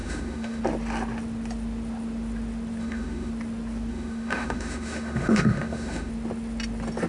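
Steel tyre lever knocking and clanking against the wheel of a truck's dual rear wheel during tyre work, a few scattered metal knocks with one loud clank about five seconds in. A steady low hum runs underneath.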